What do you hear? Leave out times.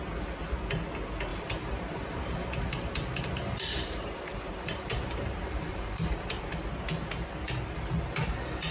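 Metal shift forks and transmission parts in a four-stroke dirt-bike engine case clicking and clinking as they are worked loose by hand. The clicks are sharp and scattered.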